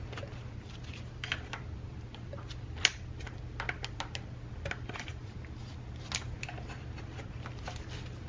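Small metallic clicks and taps of hand tools, a screwdriver on a hose clamp and a wrench on a fuel fitting, while a fuel pressure regulator is removed. Two sharper clicks stand out, about three seconds in and six and a half seconds in, over a steady low hum.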